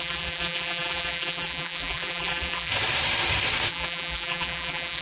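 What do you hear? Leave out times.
Battered crab sticks shallow-frying in hot oil in a small pan: a steady sizzle with scattered sharp pops.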